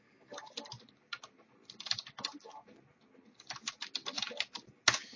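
Computer keyboard typing a short line of text, the keystrokes coming in a few quick runs with pauses between them.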